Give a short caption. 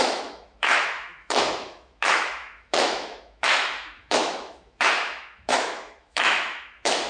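Body percussion.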